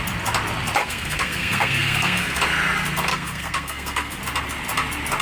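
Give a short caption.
Hydraulic bottle jack, laid on its side, being pumped by hand to press a scooter's bent rear frame: many sharp, irregular metallic clicks and knocks over a low steady hum.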